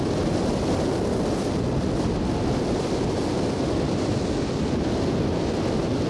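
Steady rush of wind on the microphone of a camera carried on a moving motorbike, mixed with the motorbike's running engine and tyre noise.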